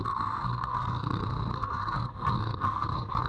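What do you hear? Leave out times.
Thin parting tool cutting into the foot of an ash wood vessel spinning on a wood lathe: a steady scraping hiss over the lathe's hum.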